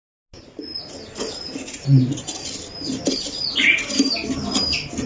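Small birds chirping over and over with short high chirps, joined by lower cooing, plus scattered clicks and scrapes from a squash being hollowed out. The sound starts abruptly about half a second in.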